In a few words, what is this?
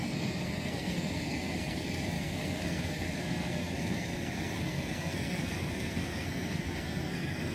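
combine harvester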